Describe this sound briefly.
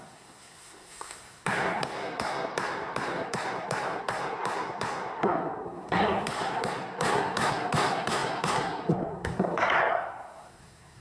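Hammer striking a steel grommet-setting tool to flare a brass grommet into canvas.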